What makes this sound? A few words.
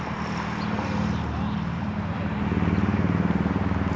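car engine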